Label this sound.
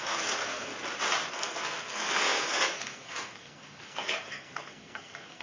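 plastic bag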